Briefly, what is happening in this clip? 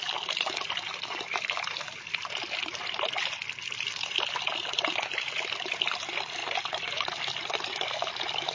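A steady stream of running water pouring into a plastic basin already full of water, splashing continuously, with irregular extra splashes as a hand swishes and rubs leafy greens in the water.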